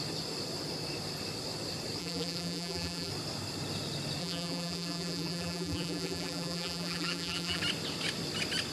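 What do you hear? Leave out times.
Steady high-pitched insect chorus, crickets chirring without pause.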